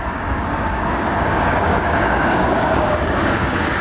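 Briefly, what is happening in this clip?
Container freight train passing at speed.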